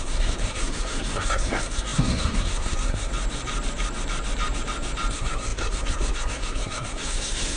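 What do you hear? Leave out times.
Wet scouring pad scrubbing the glossy painted base of a barber's chair in quick, even back-and-forth strokes: a steady, rough rubbing as black marks and grime are worked off with citrus cleaner before repainting.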